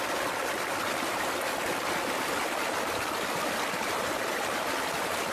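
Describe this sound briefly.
Shallow forest stream running over rocks: a steady rush of water whose level and tone shift slightly a few times.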